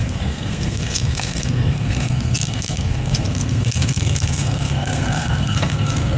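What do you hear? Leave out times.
Hands tearing and handling green leafy stalks, giving scattered rustles and sharp snaps over a steady low rumble, with faint bird chirps now and then.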